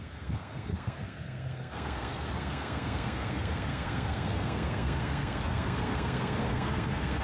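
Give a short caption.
Outdoor city ambience: a steady rush of traffic and wind on the microphone, growing louder.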